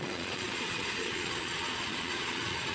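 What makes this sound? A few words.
band saw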